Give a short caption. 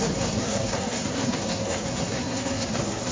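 Homemade outboard made from a 5.75 hp Briggs & Stratton lawn mower engine running steadily while pushing an aluminum flat-bottom boat.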